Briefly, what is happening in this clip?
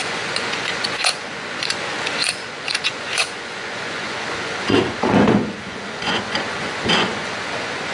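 Irregular sharp clicks and taps of tools and small metal parts on a Toyota 1UZ VVTi drive-by-wire throttle body being taken apart.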